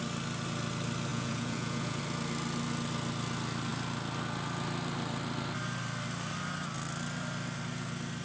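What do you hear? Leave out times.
Cub Cadet RZT zero-turn mower's Kawasaki engine running steadily as the mower drives up and across a steep hill, its tone shifting slightly a few times. The rebuilt hydrostatic drive is pulling on the slope without whining.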